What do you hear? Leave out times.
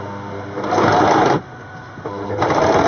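Electric sewing machine with a zipper foot stitching slowly across the bottom of a zip.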